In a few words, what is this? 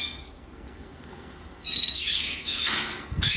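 animal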